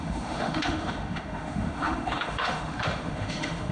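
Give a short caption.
JCB backhoe loader's diesel engine running steadily while its backhoe bucket digs into soil.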